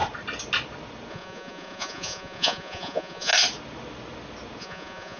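Metal arms, joints and alligator clips of a third-hand soldering stand clicking and clattering as it is handled and put together. It is a scatter of light clicks, with one louder clack about three seconds in.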